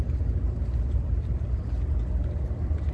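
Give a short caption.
Wind buffeting the microphone outdoors: a steady, fluttering low rumble, with a faint hum underneath.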